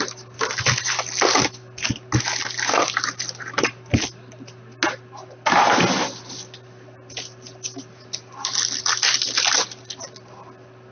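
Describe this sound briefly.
Foil wrappers of 2015-16 Fleer Showcase hockey card packs being torn open and crinkled by hand, in irregular bursts of rustling with sharp clicks, over a faint steady hum.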